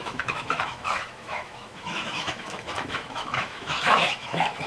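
A corgi and an English bulldog play-fighting and chasing, making short vocal play noises with scuffling and clicking from their movement. The loudest burst comes about three and a half seconds in.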